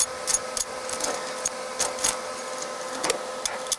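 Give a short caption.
TIG welding arc building up filler rod in a hole in a car's sheet-steel body panel.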